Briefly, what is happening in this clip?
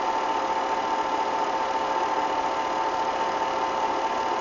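Steady mechanical whirr with a constant hum that does not change through the picture cuts, typical of a film projector running under old silent film footage.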